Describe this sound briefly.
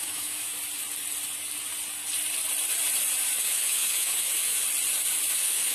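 Marinated chicken pieces coated in green hariyali paste sizzling in hot olive oil in a nonstick frying pan.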